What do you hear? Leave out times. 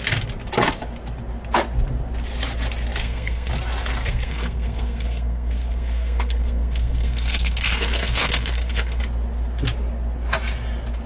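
Football trading-card packs and cards being handled: wrappers crinkling and tearing, and cards clicking and snapping as they are flipped through, in an irregular run of small clicks and rustles with a few sharper snaps.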